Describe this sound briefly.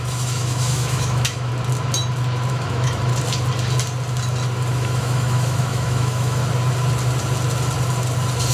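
A prawn sizzling on a hot steel teppanyaki griddle over a steady low hum, with light taps of a knife on the plate.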